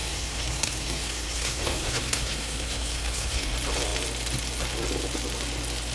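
Crab cakes frying in bacon grease and butter in a cast iron skillet: a steady sizzling hiss with scattered small pops and crackles.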